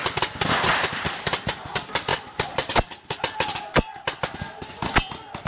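Paintball markers firing: a rapid, dense string of pops at first, thinning to scattered single shots, with a few sharper, louder ones about two and a half, three and a half and four and a half seconds in.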